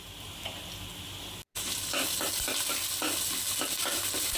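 Shallots, fenugreek seeds and curry leaves sizzling in hot oil in an aluminium pot. After a brief break, a metal spatula stirs them, scraping and knocking against the pot over the frying.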